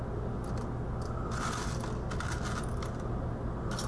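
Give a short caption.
Small pieces of tumbled circuit board and gold-plated pins clinking and scraping against each other and a screen as a hand stirs through them in a plastic pan, in irregular clusters of clicks over a steady low hum.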